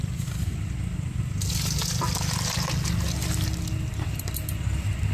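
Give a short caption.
Fish curry in a pot being worked with a spoon: wet sloshing and scattered clicks.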